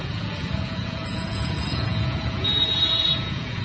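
Road traffic on a wet street: a continuous low rumble of passing vehicles. A thin steady tone runs under it from about a second in, and a brief high-pitched tone sounds about three seconds in.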